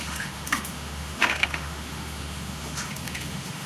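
Hands rinsing herbs in a stainless steel bowl of water: a few short splashes and drips spread unevenly, with a steady low hum underneath.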